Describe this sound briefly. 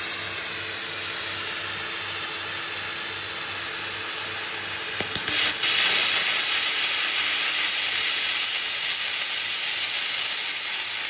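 Automatic air carbon arc gouging: a jointed carbon electrode fed by a converted Lincoln LT-7 tractor, with its arc and compressed-air jet blowing molten steel out of a plate.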